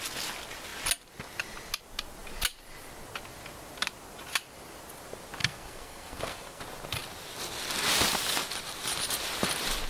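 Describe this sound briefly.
Tent fabric rustling and crinkling as a tent is spread out and pitched on its centre pole.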